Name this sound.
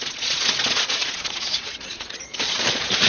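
aluminium foil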